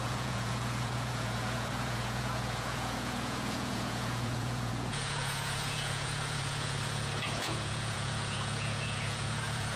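Isuzu truck engine running steadily as it drives through floodwater, with water splashing and rushing around the wheels. About halfway through it cuts abruptly to another truck's engine idling steadily.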